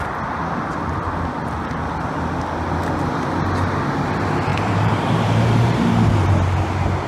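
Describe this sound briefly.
Steady road-traffic noise.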